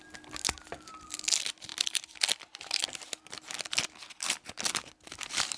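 Wax paper wrapper of a vintage Donruss baseball card pack being torn open and crinkled by hand as the cards are pulled out: a quick, irregular run of crackles and rips.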